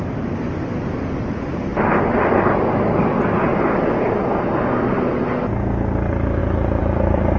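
Steady outdoor background rush from location sound, getting louder and fuller at a cut about one and a half seconds in. In the last two seconds a steady low engine hum joins it.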